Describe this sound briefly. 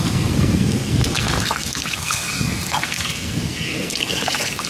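Hands sloshing and rummaging in shallow muddy water, with small irregular splashes and drips as snails are groped for and lifted out.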